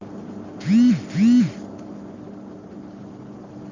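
A microphone switches on with a steady low hum, and a person makes two short voiced 'hm' sounds, each rising and falling in pitch, about a second in.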